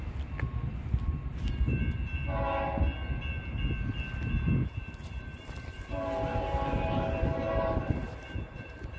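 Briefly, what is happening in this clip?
An approaching CSX freight train's locomotive air horn sounding a short blast.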